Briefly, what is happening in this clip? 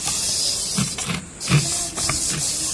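Repeated rough rubbing and scraping strokes, uneven in pace, with scattered light knocks and brief pauses.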